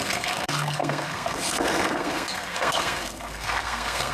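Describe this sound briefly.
Hand mixing and squeezing a large steel bowl of finely shredded raw cabbage with salt: rustling with many irregular sharp crackles as the leaves are turned over and pressed.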